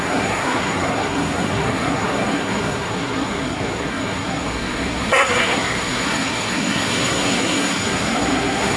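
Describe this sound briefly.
Steady city street traffic noise.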